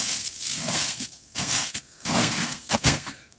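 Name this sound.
footsteps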